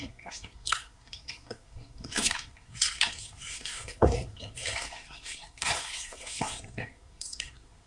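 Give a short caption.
Close-up chewing and wet mouth sounds of someone eating mashed potato and tomato salad: irregular smacks and clicks, with a fork now and then scraping or tapping the bowl.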